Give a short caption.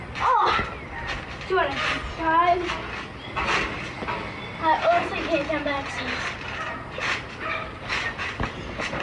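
Indistinct voices over repeated knocks and thumps from a boy bouncing on a trampoline and shooting a basketball at its net-mounted hoop.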